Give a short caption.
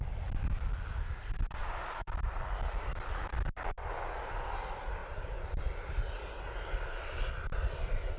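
Cessna 208B Grand Caravan's PT6A turboprop engine and propeller running at low power as the plane touches down, rolls out and taxis, over a heavy steady low rumble.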